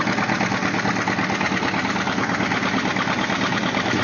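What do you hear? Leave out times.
Single-cylinder diesel engine of a drum concrete mixer running steadily and loudly, driving the mixer through a belt pulley and chain, with a few short sharp knocks now and then.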